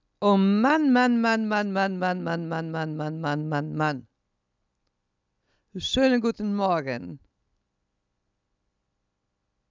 Speech > Conversation / Crowd
O Mann Mamm Mann, Schönen Guten Morgen
woman, girl, voice, german, fx, background, talk, female, vocal, speak